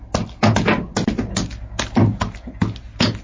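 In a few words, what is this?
knocking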